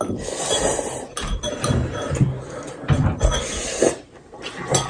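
Noodles being slurped and eaten from a bowl, a few short noisy slurps. A metal spoon clinks once against a ceramic bowl at the very end.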